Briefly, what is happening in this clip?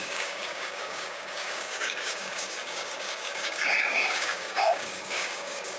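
Small sanding pad rubbing the plastic body shell of a model car in quick, faint back-and-forth strokes.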